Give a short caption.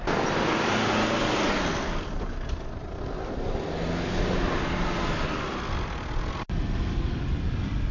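SUV engines running hard as the 4x4s climb a loose sand dune.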